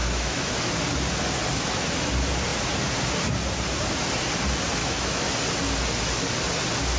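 Steady rush of falling water from an indoor river's waterfall, even and unbroken, with irregular low rumbles underneath.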